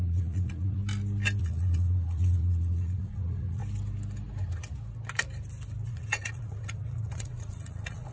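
Light metallic clicks and clinks as a sheet-metal bracket and its fasteners are handled and worked loose in a car's engine bay, with two sharper clicks about five and six seconds in. Under them runs a steady low hum that eases off about halfway through.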